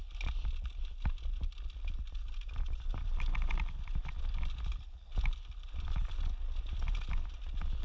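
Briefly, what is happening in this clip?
Mountain bike riding down rocky dirt singletrack: tyres crunching over dirt and loose stones, with frequent knocks and rattles from the bike over bumps, over a steady low rumble.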